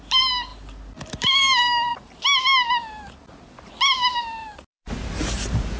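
Domestic cat meowing about five times in short, high calls that each fall in pitch. Near the end a steady hiss takes over.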